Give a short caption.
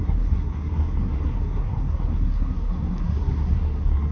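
Truck engine running slowly under the cab as the tractor-trailer creeps through a turn, a steady low rumble.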